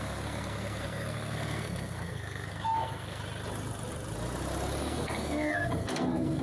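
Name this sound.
tractor engine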